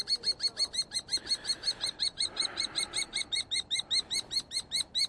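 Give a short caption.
Common kestrel alarm-calling close by at its disturbed nest.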